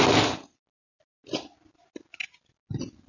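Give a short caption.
A paper sheet being handled on a tabletop.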